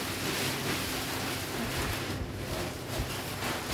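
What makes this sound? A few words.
packaging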